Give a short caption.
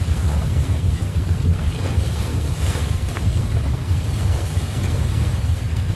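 Steady low rumble of boat motors idling with wind over open water.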